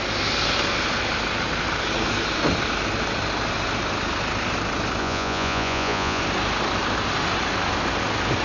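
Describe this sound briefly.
A van's engine idling steadily while the van slowly reverses a loaded trailer.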